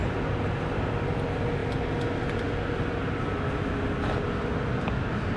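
Steady background noise of running plant-room machinery: a continuous low hum under a broad even noise, with a faint held tone and a few light clicks.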